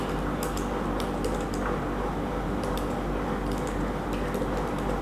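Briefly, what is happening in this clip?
Typing on a computer keyboard: a run of light, irregular key clicks over a steady low hum.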